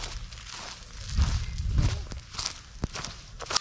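Footsteps on a dry, leaf-littered dirt trail, with scattered sharp clicks and a brief low rumble about one and a half seconds in.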